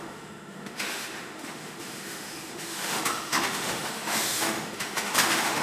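Machinery of a robotic lettuce-packing line, a robot arm and a packaging machine, running with a steady hum. Several short hiss-like bursts come at irregular intervals, the loudest of them near the end.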